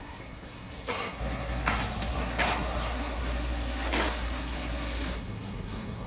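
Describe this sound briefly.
Onboard ambience of a large car ferry.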